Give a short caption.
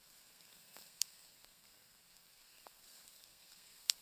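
Hot coals under a spit-roasted whole pig crackling: a steady faint hiss with scattered sharp pops and snaps.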